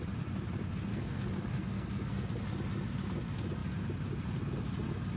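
Polaris Sportsman 850 Highlifter's engine idling, a steady low rumble heard up close from a camera mounted on the machine's handlebars.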